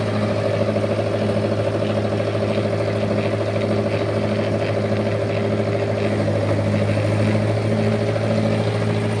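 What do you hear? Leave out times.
Tractor diesel engine running steadily at working speed, driving a paddy thresher through its PTO shaft.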